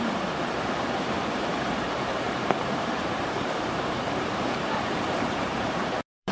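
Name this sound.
river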